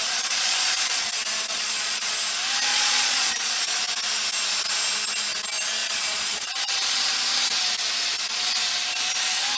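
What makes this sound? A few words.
angle grinder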